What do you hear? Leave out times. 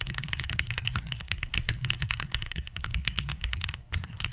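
Fast typing on a QK60 60% mechanical keyboard with a translucent case: a dense, continuous patter of keystroke clacks, broken by a few short pauses.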